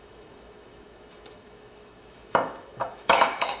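A serving spoon and a glass pasta-sauce jar being handled and set down on a stone countertop: quiet for the first two and a half seconds, then one sharp knock followed near the end by a quick run of clinks with short ringing.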